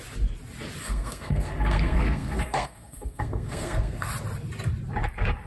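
Rummaging in a drawer: rustling and small knocks of objects being handled, with one sharp click about two and a half seconds in.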